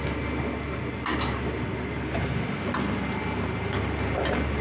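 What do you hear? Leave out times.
A metal spoon stirring chicken and spice masala in an aluminium pressure cooker.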